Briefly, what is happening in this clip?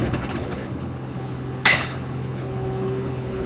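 John Deere 250 skid steer working an Ambusher brush cutter into thick brush.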